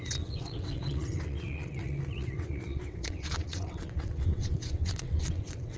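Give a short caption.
Rabbit chewing a crisp green vegetable, a quick irregular run of small crunches as it bites and grinds. Birds chirp faintly in the background.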